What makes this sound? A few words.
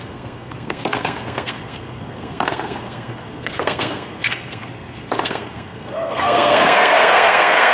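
tennis rally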